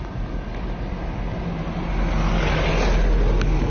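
A truck passing on the road close by, its engine rumble and tyre noise swelling to a peak about three seconds in and then easing off.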